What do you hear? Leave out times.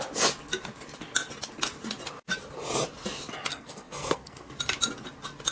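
A spoon clicking and scraping in a ceramic cup of thick black sesame paste, with quiet chewing; many short, light clicks scattered throughout.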